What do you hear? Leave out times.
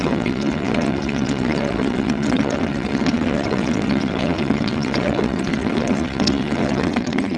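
GE dishwasher running, with water splashing inside and a low hum.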